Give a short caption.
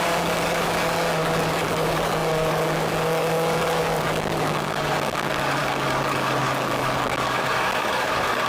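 Motorcycle engine under steady wind rush.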